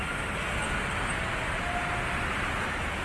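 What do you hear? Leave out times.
Dense road traffic at a busy intersection: a steady din of bus, truck and car engines and tyres. Short horn toots sound now and then.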